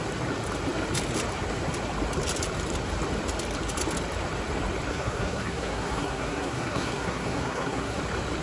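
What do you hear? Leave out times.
Food cooking over a campfire.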